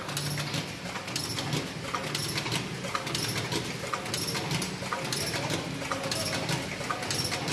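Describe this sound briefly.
Auger-filling sachet packaging machine running: a quick, even mechanical clacking over a steady motor hum.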